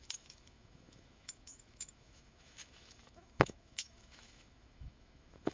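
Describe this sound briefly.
Metal coins clinking against each other in a cupped hand as they are handled.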